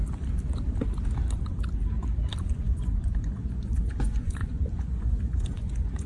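A baby macaque biting and chewing a piece of cucumber close to the microphone: irregular small clicks and crunches over a steady low rumble.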